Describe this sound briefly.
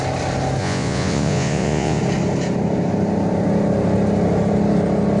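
Heavy engine of tree-crew machinery running steadily.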